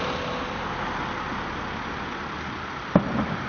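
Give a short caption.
Steady idling engine noise of emergency vehicles and equipment, with people talking.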